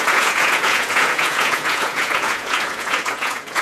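Audience applauding, dense clapping that gradually fades and dies away near the end.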